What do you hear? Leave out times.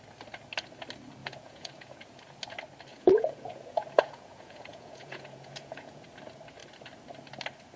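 Underwater ambience picked up through an action camera's waterproof housing: a faint, irregular crackle of sharp clicks.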